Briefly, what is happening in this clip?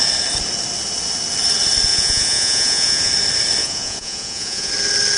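Portable band saw cutting 1/8-inch-wall aluminum rectangular tube: a loud, high-pitched whine of the blade in the metal, which drops and comes back abruptly several times as the cut goes on.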